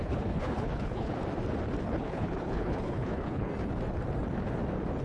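Steady wind buffeting the microphone of a vehicle on the move, a dense rushing noise heaviest in the low end.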